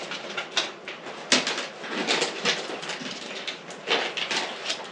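Irregular rustling, crinkling and clicking of packaging and plastic accessory parts being handled and opened, with a sharp click about one and a half seconds in.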